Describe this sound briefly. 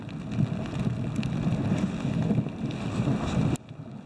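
Steady rushing noise of a dog sled gliding over snow: wind buffeting the microphone over the hiss of the runners. It cuts off abruptly and starts again several times.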